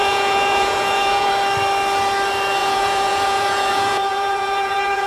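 Cherylon handheld car vacuum running steadily, its motor giving a constant high whine over the rush of air, as the hose nozzle is worked over carpet.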